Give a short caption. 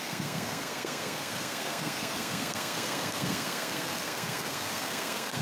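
Heavy rain pouring down in a storm: a dense, even hiss, with a few sharp ticks of single drops scattered through it.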